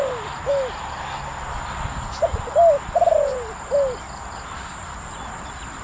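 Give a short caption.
Spotted dove cooing.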